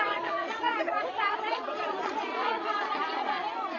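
A group of women chattering and laughing over one another, several voices at once.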